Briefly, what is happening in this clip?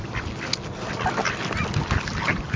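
A flock of waterfowl calling.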